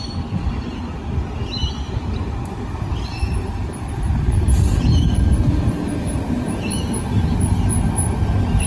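Low, uneven rumble of a passing vehicle at a railway station, swelling about halfway through and again near the end, with short high chirps every second or two.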